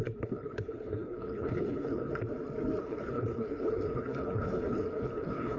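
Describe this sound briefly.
Swimming-pool water heard underwater as players swim and dive: a steady muffled rumble and hiss of moving water and bubbles.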